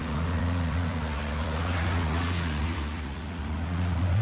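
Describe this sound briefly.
New-generation Mahindra Thar's engine running at high revs while it spins donuts in wet mud, its tyres churning.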